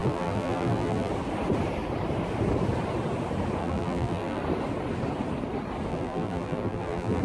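Wind buffeting the microphone over a choppy sea, with waves washing. A steady rushing noise that fades in at the start.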